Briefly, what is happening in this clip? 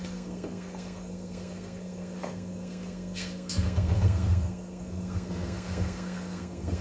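Bread buns being turned over on a flat tawa and metal tongs handled against the pan, giving scattered knocks and clacks.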